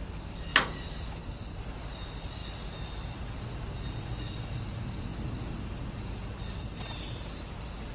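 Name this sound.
insects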